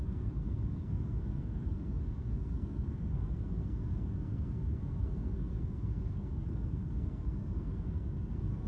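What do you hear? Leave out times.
Steady low rumble of a jet airliner cabin on approach, the engines and airflow heard from a window seat.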